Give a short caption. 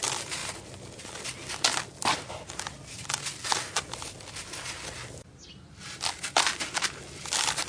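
Hands squeezing and crumbling handfuls of dry, grainy sandment (sand-and-cement mix): dense gritty crunching with the patter of grit pouring back down.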